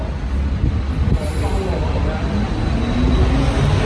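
Low, steady rumble of city background noise with faint voices, and a single sharp knock about a second in.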